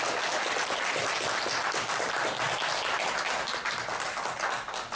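Audience applauding: a dense, steady patter of many hands clapping, easing slightly near the end.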